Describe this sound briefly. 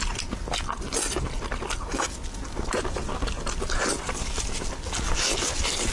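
Close-miked biting and chewing of skewered seafood and perilla leaves, with many sharp, irregular crunches.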